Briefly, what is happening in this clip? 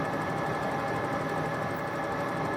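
Metal lathe running steadily at speed while a small twist drill fed from the tailstock bores a tap hole into a part held in the chuck.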